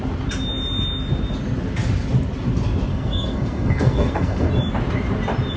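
Passenger train running, heard from inside the carriage: a steady low rumble with a few sharp clicks and knocks from the wheels and carriage at irregular intervals.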